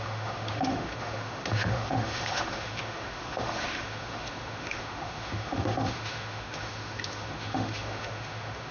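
Wooden spatula stirring a thick pork-blood stew in a pan: soft wet squelches and scrapes every second or two, over a low steady hum.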